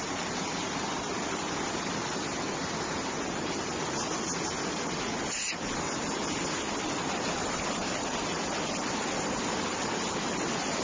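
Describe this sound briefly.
Shallow mountain stream rushing over rocks: a steady, loud wash of water.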